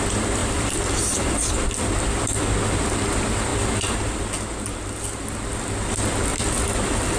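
Eating curry and rice by hand: wet squishing of fingers working curry-soaked rice and tilapia, with scattered sharp wet clicks from mouth and fingers, two close together near the end. A faint low hum runs underneath.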